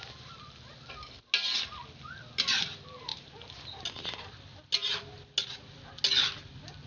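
Metal spatula scraping and turning chicken pieces in a metal wok, in several short loud scrapes a second or so apart, over a low steady hum.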